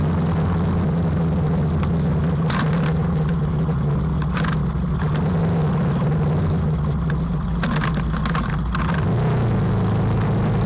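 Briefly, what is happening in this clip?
KTM 390 Adventure's single-cylinder engine running steadily at an even trail-riding pace.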